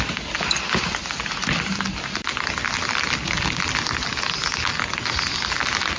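Light rain pattering, with drops ticking irregularly and many times a second close by, over a low rumble.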